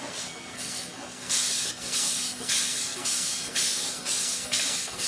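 A.D. Baker steam traction engine running on the belt, its exhaust steam chuffing up the stack about twice a second. The chuffs get louder about a second in, over a steady hum.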